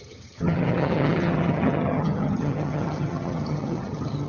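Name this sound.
thunder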